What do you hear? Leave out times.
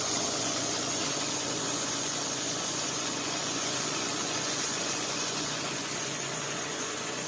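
Air-cooled two-cylinder Wisconsin gas engine running steadily, driving the blade of a homemade band saw sawmill.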